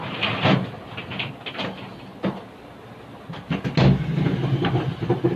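Handling noises: a few knocks and some rustling as objects are moved about on a cart and a massage table. The loudest knock comes about three and a half seconds in.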